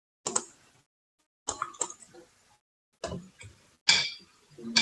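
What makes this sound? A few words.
computer mouse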